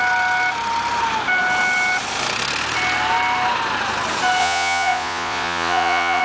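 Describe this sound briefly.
Diesel engine of an XCMG WZ30-25 backhoe loader running as the machine is driven and worked, its pitch rising and falling.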